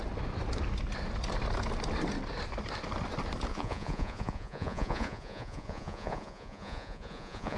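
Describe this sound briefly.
Downhill mountain bike descending at speed on gravel and dirt trail: steady wind rush on the camera microphone and tyre noise, with frequent knocks and rattles as the bike goes over bumps.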